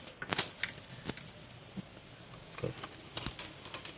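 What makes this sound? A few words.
relay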